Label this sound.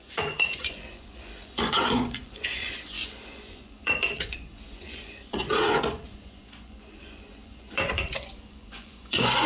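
ladle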